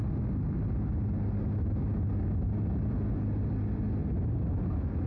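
Motorcycle engine running steadily at cruising speed as the bike rides along, with a low, even hum under a steady rush of wind and tyre noise.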